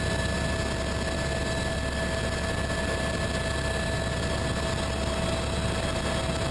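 Helicopter in flight heard from inside the cabin: a steady engine and rotor drone with a constant whine running through it.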